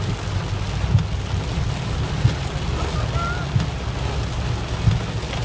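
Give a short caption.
Heavy rain on a car's roof and windshield, heard from inside the moving car: a steady hiss with irregular louder knocks of heavier drops.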